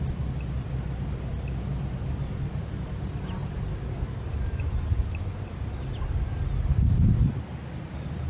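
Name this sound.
insect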